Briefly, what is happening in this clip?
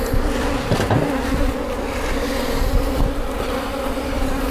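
Honeybee colony in an open hive, many bees buzzing together in a steady low hum, with a few brief knocks from handling the hive.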